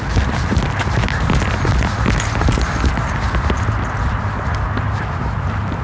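Brisk footsteps on an asphalt road, about three steps a second over the first three seconds, then fading under a low steady rumble.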